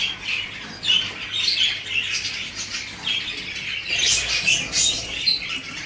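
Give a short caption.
Budgerigars chattering and warbling in a cage: a dense, continuous stream of rapid high chirps with a few brief lulls. It is budgie breeding-season chatter, the kind used to bring budgies into breeding condition.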